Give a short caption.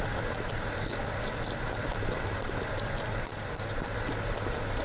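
Close-miked chewing of broccoli florets: irregular crisp crunches and mouth clicks over a steady low rumble.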